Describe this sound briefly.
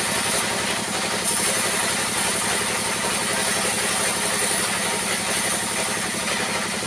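Sawmill saw and its engine running steadily, with a constant hum and a high hiss, while rough log slabs are fed through the blade.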